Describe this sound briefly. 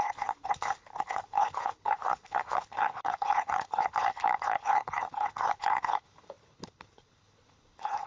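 Electric mixer grinder running, grinding minced chicken into a fine paste, with a fast rattling pulse over a steady motor tone.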